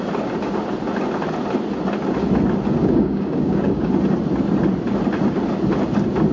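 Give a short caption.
Heavy rain pouring down in strong, gusting wind.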